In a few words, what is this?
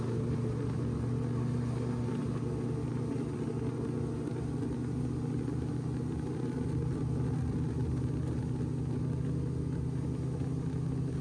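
speedboat engine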